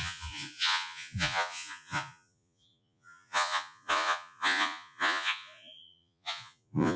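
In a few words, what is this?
plastic wrap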